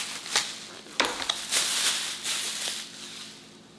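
Plastic packaging and a grocery bag crinkling and rustling as groceries are unpacked, with a sharp knock about a second in.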